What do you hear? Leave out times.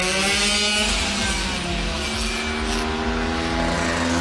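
Several racing motorcycle engines running together on a circuit, revving up and down so that their overlapping notes rise and fall as the bikes come through the corners and pass.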